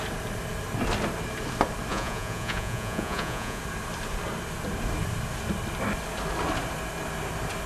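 Steady mechanical hum with a low rumble, with scattered short knocks and clinks, the sharpest about one and a half seconds in.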